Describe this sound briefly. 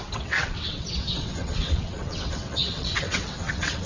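Short, irregular scratchy strokes of a small brush scrubbing along a car door's window sill and trim.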